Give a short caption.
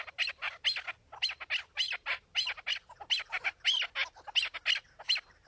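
Chukar partridge calling.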